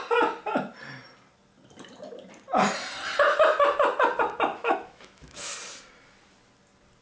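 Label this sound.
laughter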